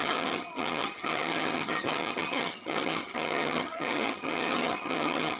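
Rope-tension field drums played together in a rudimental cadence: dense snare rolls in short phrases with brief breaks about every half second.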